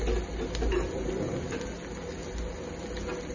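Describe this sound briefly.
Crushed garlic cloves and asafoetida frying in hot oil in a steel kadhai, sizzling gently with scattered small pops as the garlic browns for the tempering.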